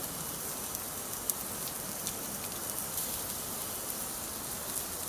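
Wood campfire burning with a steady low hiss and scattered small crackles and pops.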